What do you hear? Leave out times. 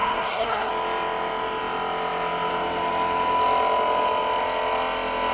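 Skew chisel cutting a bead on a spindle turning in a wood lathe: a steady cutting sound with a whining tone over the lathe's hum.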